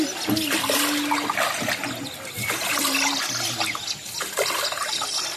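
Water trickling and splashing around a small rowboat on the river.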